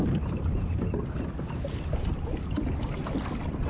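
Kayak under way: water sloshing against the hull with scattered small knocks and ticks, the sharpest just before three seconds in, over a low wind rumble on the microphone.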